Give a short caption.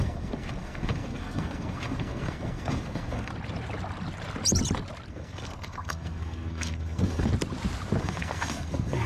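Wind buffeting the microphone over water slapping and sloshing against plastic kayak hulls.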